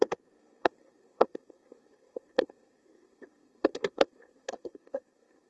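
Computer mouse buttons clicking: about a dozen short, sharp clicks at irregular times, with a quick run of several about three and a half seconds in.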